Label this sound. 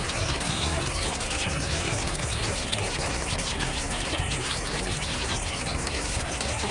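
rain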